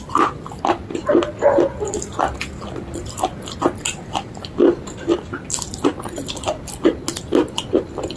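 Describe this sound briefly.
Baked edible clay (Punjab mitti) being bitten and chewed close to the microphone.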